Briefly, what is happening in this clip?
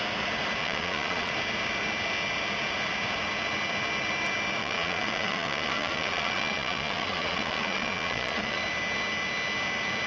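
Jet truck's turbine engine running steadily: a loud, even rushing noise with a thin, steady high-pitched whine over it.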